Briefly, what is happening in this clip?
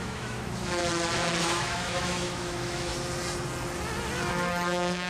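OMPHOBBY M2 micro electric RC helicopter in flight, its direct-drive main and tail rotor motors making a buzzing whine.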